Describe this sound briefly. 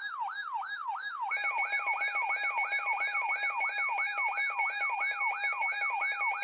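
NOAA weather radios sounding their alert alarm for a flood warning.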